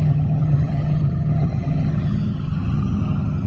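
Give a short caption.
Lifted Chevrolet Silverado's Duramax turbo-diesel V8 pulling under load up a steep dirt hill.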